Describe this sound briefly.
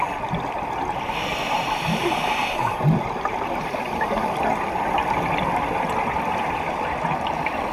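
Underwater ambience heard through a camera housing.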